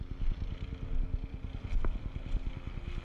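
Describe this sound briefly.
Wind buffeting the microphone in a steady low rumble.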